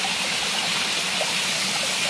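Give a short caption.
Water spraying from a garden hose nozzle onto crushed ore on a wire-mesh sifter screen, rinsing the rocks.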